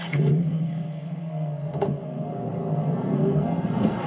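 Car engine revving up and running, with one sharp click about two seconds in.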